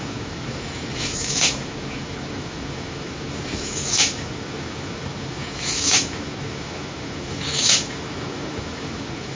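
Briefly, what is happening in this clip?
Scissors snipping through hair.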